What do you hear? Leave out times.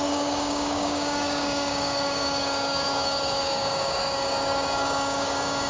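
Plunge router fitted with a straight bit, running steadily with a high whine as it is pushed along its fence on a pass that widens a dado in plywood.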